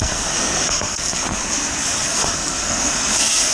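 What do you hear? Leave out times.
Perforated metal sand scoop digging into wet sand, with a few short sharp knocks, to dig out a target the metal detector signalled. Surf washes and wind buffets the microphone throughout.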